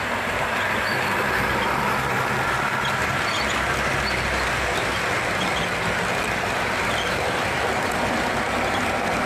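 HO scale model freight train rolling past on the track: a steady rumble of wheels and wagons that grows a little louder about a second in, with a few faint clicks as the wheels cross rail joints.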